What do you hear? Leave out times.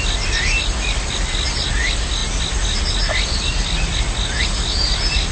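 Insects trilling steadily in a high, fast-pulsing buzz, with small birds giving many short falling chirps over a low rumble.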